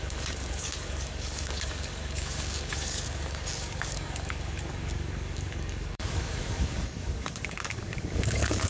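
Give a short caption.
A car tyre rolling over and crushing toys and other objects.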